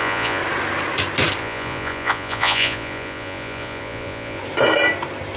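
Glass bottles and a plastic funnel handled on a countertop: a few light knocks, then a louder clink of glass that rings briefly about four and a half seconds in.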